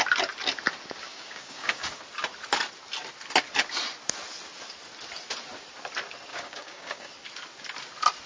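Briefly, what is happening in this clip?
A Jack Russell terrier crunching dry kibble: irregular sharp crunches in clusters, with short pauses between.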